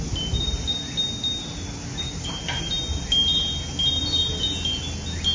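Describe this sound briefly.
Wind chimes tinkling: many short, high ringing notes at irregular moments over a low background hum.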